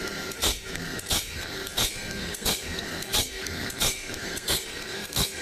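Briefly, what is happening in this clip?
Umiya automatic saw-sharpening machine grinding a sawmill band saw blade tooth by tooth.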